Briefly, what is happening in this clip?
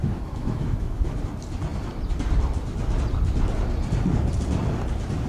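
Hoofbeats of a horse cantering on dirt arena footing, a run of dull repeated thuds.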